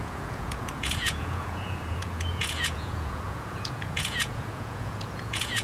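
iPhone camera shutter sound clicking three times, a few seconds apart, as a Bluetooth remote fires off photos.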